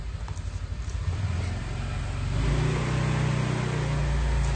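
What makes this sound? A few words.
vehicle engine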